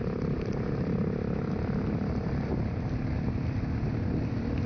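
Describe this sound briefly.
Trail bike being ridden, its engine running steadily beneath heavy wind rush on the camera's microphone.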